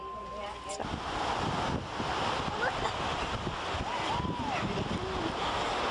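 Wind buffeting the microphone over ocean surf, starting suddenly about a second in after a brief stretch of quieter indoor sound with a steady tone. A few short cries that rise and fall come through the wind near the middle.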